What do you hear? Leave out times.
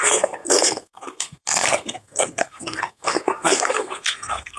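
A person chewing and crunching mouthfuls of rice, pork and raw leafy greens, in an irregular run of short chews and crunches.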